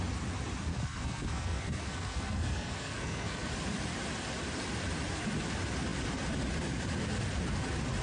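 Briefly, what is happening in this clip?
Heavy rain and floodwater rushing through a street: a steady dense noise with a deep low rumble underneath.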